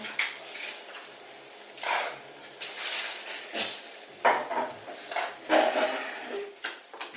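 Cutlery and plates clinking in a series of short knocks while people eat, with low indistinct voices in between.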